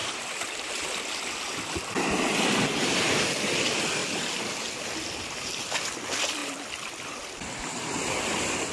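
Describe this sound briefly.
Small ocean waves washing into a narrow rocky channel and foaming over the rocks.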